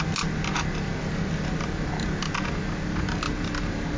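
Scattered light clicks from operating a computer, about nine short ticks spread unevenly over a low steady hum.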